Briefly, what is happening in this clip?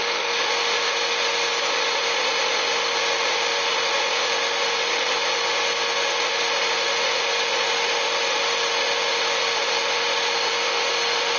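Campbell Hausfeld FP2028 one-gallon, 120 V air compressor running steadily as it fills its tank.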